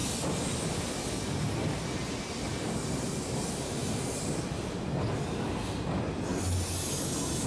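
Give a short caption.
Tobu limited express Ryōmō train crossing a steel railway bridge close by.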